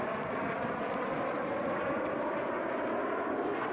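Several BAE Hawk T1 jets of the Red Arrows passing overhead as they split in a vertical break, their turbofan engines making a loud, steady rushing roar with a faint whine.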